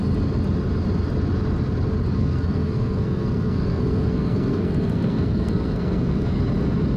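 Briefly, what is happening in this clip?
Steady road and engine noise of a car travelling at highway speed, heard from inside the cabin.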